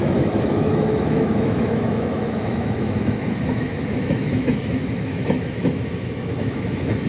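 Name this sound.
train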